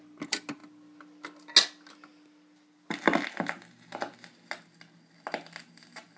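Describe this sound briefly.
A 1956 RCA 7HF-45 45-rpm record changer being started: sharp clicks as its control is worked, over a faint steady hum.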